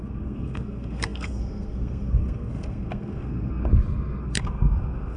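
Wind on the microphone and water lapping against a small boat, with a short splash right at the start as a released mangrove snapper drops back into the water, and a few light clicks scattered through.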